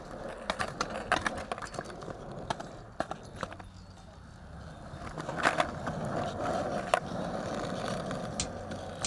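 Skateboard wheels rolling over rough concrete, broken by sharp clacks and knocks of the board on the ground. The rolling dies down around the middle and picks up again about five and a half seconds in.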